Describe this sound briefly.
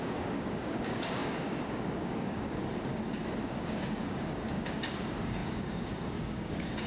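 R32 subway train pulling out of the station and running off down the tunnel: a steady rumble of steel wheels on the rails with scattered clicks over rail joints.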